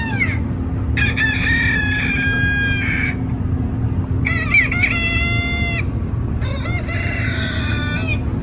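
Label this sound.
rooster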